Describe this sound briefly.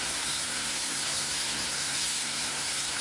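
Fried fish pieces with onion, tomato and ketchup sizzling steadily in hot oil in a frying pan.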